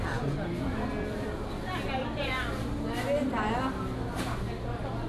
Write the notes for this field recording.
Walking through the market, Traffic sound